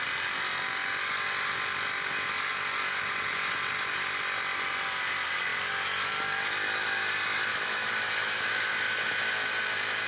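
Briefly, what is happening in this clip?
Lynx 50 minibike engine running steadily while riding.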